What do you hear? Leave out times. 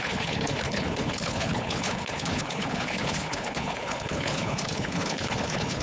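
Hail falling with rain onto wet asphalt and a concrete sidewalk: a steady hiss peppered with many sharp, irregular ticks of hailstones striking.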